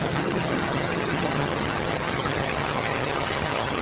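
Shallow water rushing steadily over rocks in a stream, with white water splashing.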